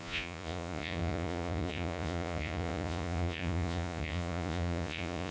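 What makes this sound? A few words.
ticking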